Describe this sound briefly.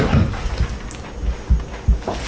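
Handling noises: a string of irregular knocks and thumps as fruit and onions are picked up and set down on a wooden table.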